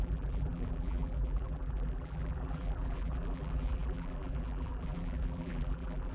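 Steady city road traffic noise, with the low rumble of a double-decker bus running close by.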